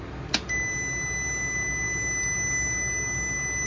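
A click, then a multimeter's continuity beeper sounding one steady high beep across the lab power supply's output terminals: the output is shorted.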